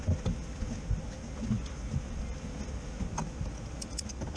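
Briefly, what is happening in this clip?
Hard plastic air intake duct and air box parts knocking and clicking as they are handled and pressed into place by hand.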